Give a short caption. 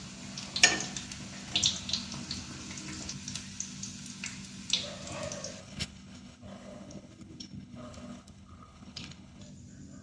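Hot oil sizzling as deep-fried chana dal pakoras are lifted out with a slotted metal ladle, with sharp clinks of the ladle scattered through.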